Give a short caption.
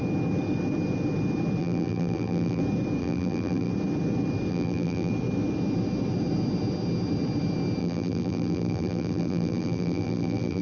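Airliner cabin noise in flight on approach to landing.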